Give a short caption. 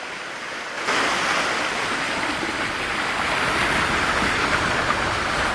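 Water rushing and splashing with wind buffeting the microphone, as from a small sailboat under way.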